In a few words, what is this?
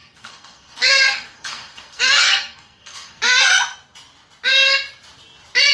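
parrot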